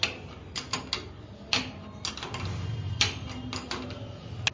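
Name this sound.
spanner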